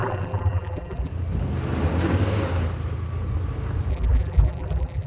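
A car engine running steadily under a loud hiss. It cuts in abruptly and eases off slightly toward the end.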